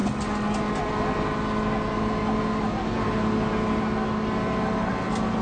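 Rally car engine heard from inside the cockpit, pulling hard at nearly constant revs with no gear change.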